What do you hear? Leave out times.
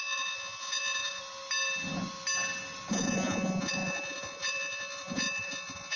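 Steam locomotive Norfolk and Western 475 working under steam.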